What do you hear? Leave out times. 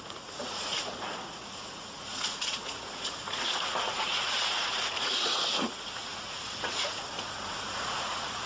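Soft, indistinct speech over the steady hiss and low hum of an old, worn video recording, with a few brief handling noises.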